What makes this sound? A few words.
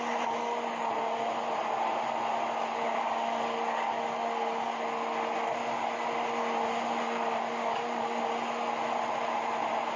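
immersion blender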